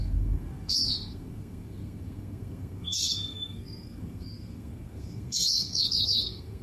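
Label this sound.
songbird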